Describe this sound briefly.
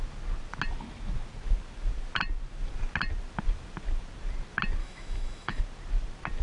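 Shod horse walking up a rocky slope.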